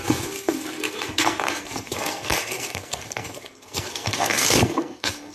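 Tissue wrapping paper crinkling and rustling in irregular bursts as a framed mirror is unwrapped and handled, with a few light knocks.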